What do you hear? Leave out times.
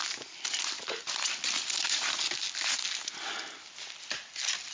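Boots crunching through a thin layer of snow over dry leaf litter and twigs, in irregular rustling steps.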